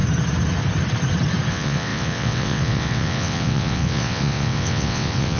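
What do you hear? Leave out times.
Kingsong S22 Eagle electric unicycle accelerating at speed on asphalt: steady wind and road rumble, with a faint high whine that rises slowly in pitch as it speeds up from about 50 to 65 km/h.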